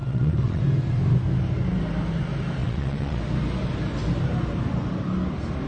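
Steady low rumble of a motor vehicle's engine running close by, with street traffic noise.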